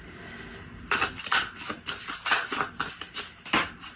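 A thick double deck of oracle cards being shuffled by hand. After about a second of quiet comes an irregular run of sharp card slaps and flicks, the last one just before the end.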